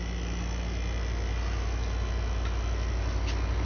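Room air conditioner running: a steady low hum under an even hiss.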